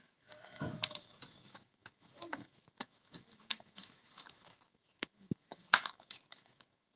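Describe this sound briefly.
A kitten's claws and paws scratching and tapping on a plastic toy bathtub as it plays and clambers about: faint, irregular light clicks and scrapes.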